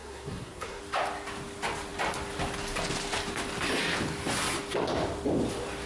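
A few sharp knocks from a cricket ball being bowled and played in an indoor practice net, with footsteps on the artificial turf, over a steady low hum. The clearest knocks come about one and two seconds in and again about five seconds in.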